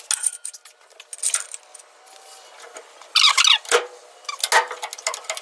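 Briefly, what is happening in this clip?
Irregular metallic clinks, taps and rattles of hand tools and loose steel parts being handled during work under a pickup's rear axle.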